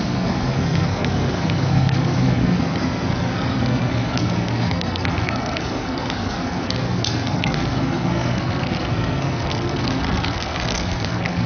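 Wet snow falling and pattering onto pavement, roofs and leaves: a steady hiss with many small ticks of drops, over a steady low rumble.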